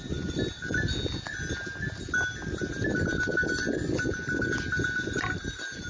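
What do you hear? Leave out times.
Bells on a grazing flock of sheep clinking and ringing irregularly as the animals move, over a steady low rustle of the flock and the walker going through dry scrub.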